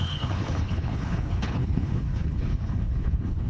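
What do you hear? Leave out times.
Chevrolet Aveo sedan's engine running through an exhaust fitted with an aluminium turbo-whistle insert, which makes a turbo-like whistle.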